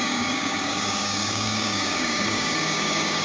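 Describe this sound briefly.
CNC bead-making wood lathe running, its spindle turning a wooden gourd while it is shaped: a steady, high machine whine with a lower hum that comes and goes and changes pitch a few times.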